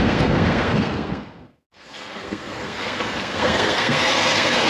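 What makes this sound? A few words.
ocean waves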